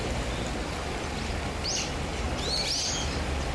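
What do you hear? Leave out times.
Small birds chirping in short scattered calls over a faint, steady outdoor background.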